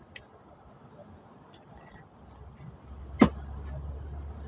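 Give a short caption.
Scattered sharp clicks and knocks over a faint background.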